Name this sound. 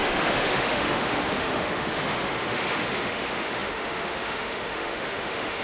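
waves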